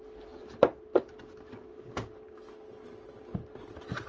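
Cardboard packaging inserts being handled inside a laptop box: sharp knocks and taps of cardboard, two close together about a second in, another near two seconds and a quick cluster near the end, over a steady faint hum.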